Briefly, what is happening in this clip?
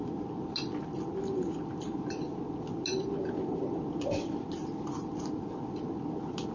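Metal spoon clicking and scraping against a plastic plate while scooping food, with chewing between spoonfuls.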